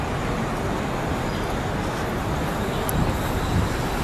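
Steady downtown street noise: a continuous low traffic rumble with no distinct events.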